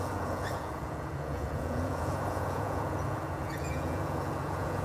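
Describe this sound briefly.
Caterpillar D6T XL crawler dozer's diesel engine running steadily at working speed, with the dense mechanical noise of the machine over the engine's low hum.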